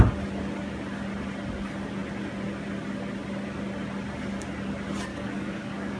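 A single dull knock about a quarter second in, a hand bumping the wooden chair while pressing putty into a spindle joint. After it there is only a steady low hum.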